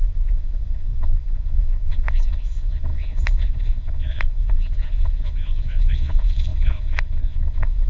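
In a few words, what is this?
4WD engine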